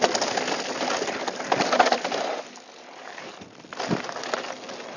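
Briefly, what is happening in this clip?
Mountain bike riding fast down a rough dirt downhill trail: tyres rolling over dirt and rocks, with frequent knocks and rattles from the bike.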